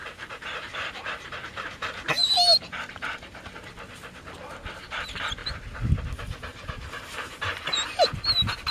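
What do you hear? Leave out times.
Several Samoyed sled dogs panting hard and fast together, cooling down during a rest stop on a warm day. A few brief high squeaks come through at times.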